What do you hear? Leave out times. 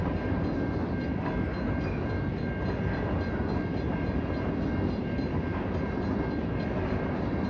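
Freight cars of a Norfolk Southern train rolling past: a steady rumble and clatter of steel wheels on the rails, unbroken throughout.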